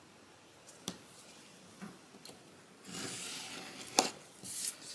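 X-Acto knife blade drawn along a steel ruler, cutting through a DTF transfer sheet on a cutting mat: a scratchy cut stroke about three seconds in, a sharp click, then another short scrape. A single click comes about a second in.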